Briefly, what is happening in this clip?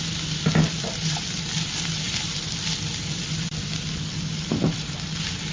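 Shredded torch-ginger sambal and fish sizzling as they are stir-fried in a non-stick frying pan, a steady hiss under the spatula's scraping. A few sharp knocks of the spatula against the pan stand out.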